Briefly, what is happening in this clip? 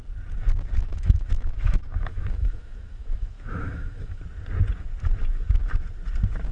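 Downhill mountain bike clattering and knocking as it rides over rocks, under a steady rumble of wind buffeting the camera microphone.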